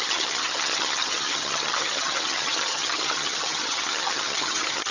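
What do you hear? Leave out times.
Small pondless waterfall: water spilling over boulder drops and splashing into a foamy basin, a steady rushing splash that shifts in tone a few times.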